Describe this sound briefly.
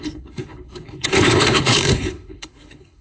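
Cordless impact driver driving screws to fasten a wire-mesh cage: short bursts of rapid hammering.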